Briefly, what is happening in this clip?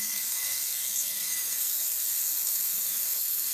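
Electric core drill running steadily with a high whine as its core bit cuts through the fibreglass skin and soft concrete blockwork of a pond wall.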